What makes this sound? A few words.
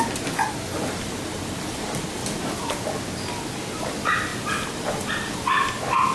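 puppy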